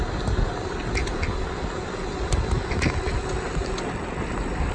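Wind noise buffeting the microphone as it moves along, an uneven low rumble, with a few scattered light clicks.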